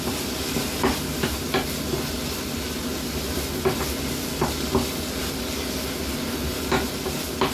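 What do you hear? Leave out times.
Cod and prawns sizzling in a frying pan as a wooden spatula stirs them, with a steady hiss and scattered sharp knocks of the spatula against the pan.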